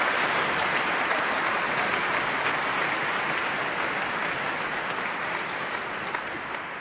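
Crowd applauding, the clapping dense and even and slowly dying away.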